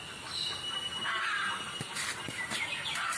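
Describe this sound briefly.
Birds calling in the background.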